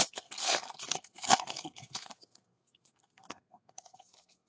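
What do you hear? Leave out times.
Foil wrapper of a trading-card pack crinkling and tearing open as it is handled. There are two spells of crackling.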